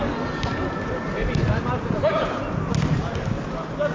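A football kicked on the pitch: two sharp thuds, about one and a half seconds in and again near three seconds, over distant shouts from players on the field.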